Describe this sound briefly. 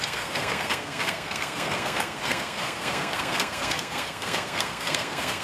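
Mechanical power looms weaving blanket cloth, clattering continuously with a dense, rapid run of knocks and clicks.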